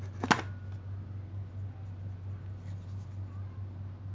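A sharp plastic click as the 70mai Smart Dash Cam 1S is pulled from its box insert, then faint rustling as it is handled, over a steady low hum.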